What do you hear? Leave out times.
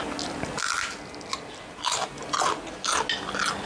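Eating sounds: crunchy bites and chewing of raw cucumber and other fresh vegetables, with a metal spoon scraping and clinking against a ceramic bowl.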